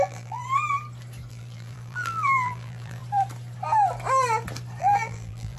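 A baby fussing, with about half a dozen short whiny cries and babbles that rise and fall in pitch, over a steady low hum.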